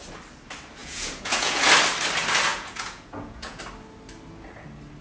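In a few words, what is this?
kitchen tap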